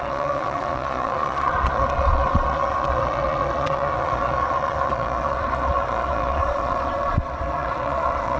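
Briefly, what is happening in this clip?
Remote-controlled fishing boat's electric motor running with a steady whine, under a low gusty rumble of wind on the microphone.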